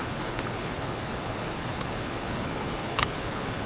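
A few light clicks and taps as slotted wooden puzzle pieces are handled and fitted together with rubber bands, the sharpest click about three seconds in, over a steady hiss.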